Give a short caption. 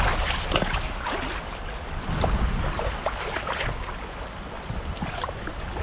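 Shallow river water running steadily, with bursts of splashing.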